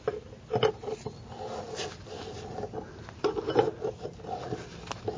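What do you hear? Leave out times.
Wrenches clinking and scraping on the steel bottom bolt of a semi truck's rear suspension air bag as it is worked loose: a string of irregular, short metallic clicks and taps, some ringing briefly.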